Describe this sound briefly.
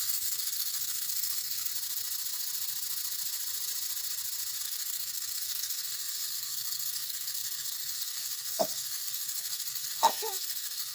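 Pressure cooker letting off steam past its vent weight: a steady high hiss that slowly dies away as the steam thins.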